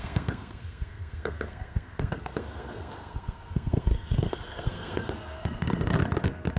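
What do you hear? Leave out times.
Fireworks display: scattered bangs of bursting shells.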